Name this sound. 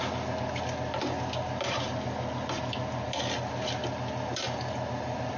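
spoon stirring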